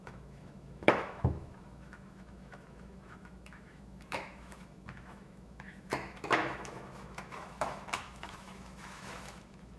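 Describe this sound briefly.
Plastic shrink wrap on a vinyl record jacket being slit with a folding knife and peeled off.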